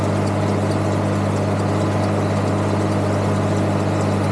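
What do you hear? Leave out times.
Valtra 8400 tractor's six-cylinder diesel engine running steadily under load, driving a precision-chop forage harvester along a grass swath. It holds a constant, even drone throughout.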